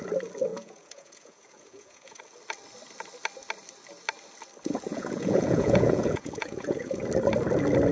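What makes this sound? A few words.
bubbles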